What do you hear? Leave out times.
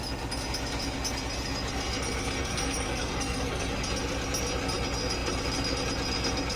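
Tractor engine running steadily at an even idle.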